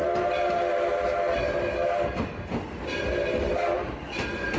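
Steam locomotive's chime whistle sounding several notes together: one long blast, a shorter blast about three seconds in, and a third starting near the end. Under it are the low rumble and clicking of the moving train.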